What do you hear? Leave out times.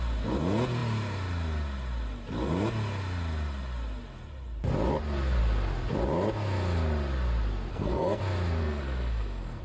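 Porsche 911 flat-six engine revved in repeated short blips that climb and fall back to idle. It runs first through the stock exhaust.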